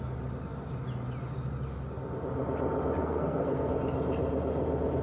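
G scale model train running on the track, a steady rolling rumble of wheels on rails with a faint motor whine. It gets louder about two seconds in. Faint bird chirps sound over it.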